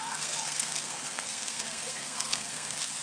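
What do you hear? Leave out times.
Sweet shrimp heads sizzling steadily as they fry crisp on foil in a pan.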